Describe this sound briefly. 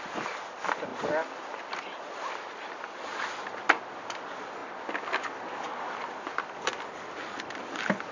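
Light knocks, taps and scraping from a large melon and a plastic cutting board being handled on concrete, over steady outdoor background noise.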